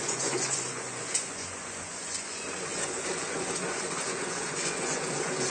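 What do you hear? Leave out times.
Cat exercise wheel spinning as several cats run in it.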